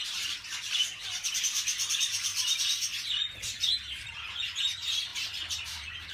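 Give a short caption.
Budgerigars in breeding condition warbling and chattering nonstop: a dense, unbroken stream of chirps, clicks and short squeaky notes.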